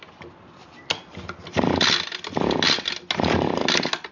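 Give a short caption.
Echo two-stroke handheld leaf blower being pull-started: a couple of small clicks at the controls.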